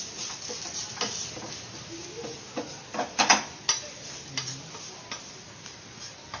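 Wooden spatula stirring and scraping a dry-roasting ground-peanut mixture in a stainless steel pan, giving irregular clicks and taps. The loudest cluster of knocks comes about three seconds in.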